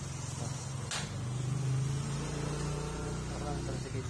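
A steady low engine hum, with a single sharp knock about a second in.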